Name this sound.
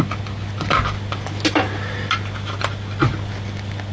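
workbench handling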